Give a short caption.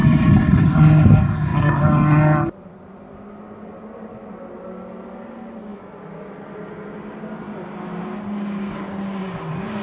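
Renault Clio hillclimb car's four-cylinder petrol engine at full throttle, loud and close.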